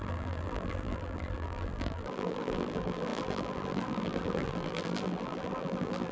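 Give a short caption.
Ride-on miniature train running on ground-level track, its wheels rattling on the rails.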